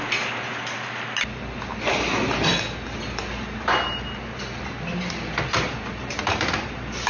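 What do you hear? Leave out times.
Kitchen serving sounds.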